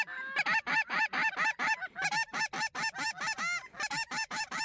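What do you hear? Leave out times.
Snow goose calls: a loud, dense chorus of many overlapping honks.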